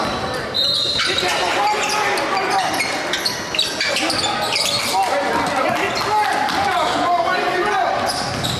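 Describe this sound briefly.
Live basketball game sound in a large gym: a basketball bouncing on the hardwood court among indistinct voices of players and spectators, echoing in the hall.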